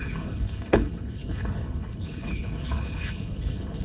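Mangrove ambience: a steady high insect drone with short whistled bird calls over it. A single sharp knock about a second in is the loudest sound.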